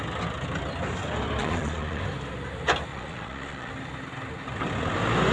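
Sonalika DI 60 RX tractor's diesel engine running under heavy load, hauling a trailer through soft ploughed soil, growing louder about five seconds in. A single sharp knock about three seconds in.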